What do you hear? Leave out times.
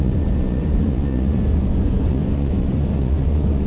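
Airliner's jet engines and rolling rumble heard from inside the cabin as the plane moves along the runway.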